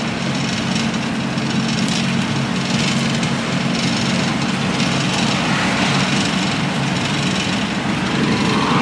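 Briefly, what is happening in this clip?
Green Line Routemaster double-decker bus heard from inside, its diesel engine running steadily at road speed with a constant low drone, road noise, and the body and windows rattling.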